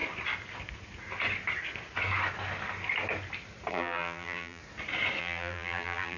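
Wooden spatula stirring chunks of goat head meat through a watery curry in a clay pot: an irregular run of wet scraping strokes, the loudest a little after three and a half seconds in.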